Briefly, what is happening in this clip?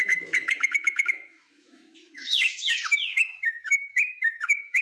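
Yellow-vented bulbul singing a long, fast run of short sliding chattering notes.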